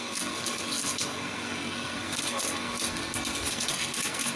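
Plastic snack packets crinkling and crisp snacks being crunched while eaten: a scattered run of short, sharp crackles.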